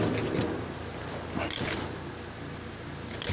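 Metal clicks and rattles of a stud puller and socket being worked onto a broken exhaust manifold stud: a cluster of clicks at the start, another about one and a half seconds in, and one near the end.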